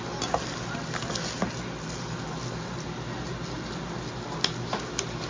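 Hands kneading raw ground beef in a stainless steel bowl: faint soft squishing with a few small clicks.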